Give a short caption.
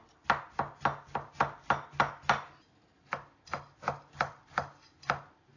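Cleaver chopping taro on a wooden cutting board.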